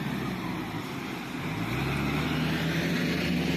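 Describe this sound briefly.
Heavy diesel engine running steadily.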